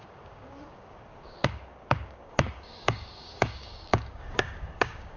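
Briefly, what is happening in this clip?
Wood scraping and rubbing.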